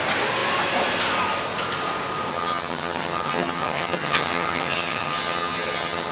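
Car assembly-line factory noise: a steady mechanical hum with a constant high whine, a few sharp clicks and clanks, and some faint wavering tones.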